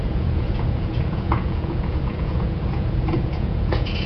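A few faint, irregular clicks and taps from a plastic slide-controller housing and a screwdriver being handled on a desk, over a steady low hum.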